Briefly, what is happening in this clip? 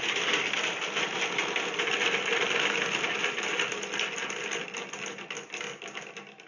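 Glass marbles tipping off the trays of a wooden marble clock and rolling and clattering down its wooden tracks into the bottom tray as the clock resets. A few scattered clicks first.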